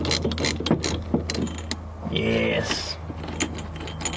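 Hand ratchet with socket clicking in short irregular runs as it spins down the 17 mm rear strut-top nut holding a strut bar bracket, over a steady low hum.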